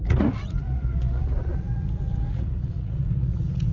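A power window motor whines for about two seconds, its pitch rising slightly, over the low steady running of a 2015 Camaro's 3.6-litre V6 heard from inside the cabin. A sharp knock sounds just before the whine.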